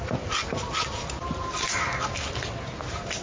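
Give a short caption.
Knife peeling and slicing a raw green mango, irregular sharp clicks and scrapes of the blade through the firm fruit. A few short animal calls sound in the background.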